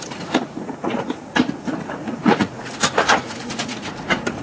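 Irregular light clicks and knocks of hands and a tool working the plastic fasteners of a car's windshield cowl trim.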